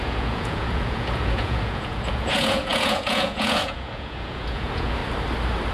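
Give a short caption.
Cordless power tool run in short bursts to tighten the nuts on a muffler's exhaust flange.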